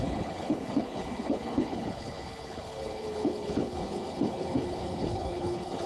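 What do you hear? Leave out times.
A train running on the rails, its wheels clacking over rail joints in a quick, uneven series of clicks.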